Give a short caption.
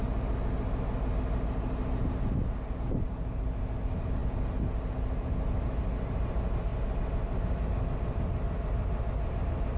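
A dhoni's engine running steadily while the boat is under way, a constant hum of several fixed tones over a low rumble.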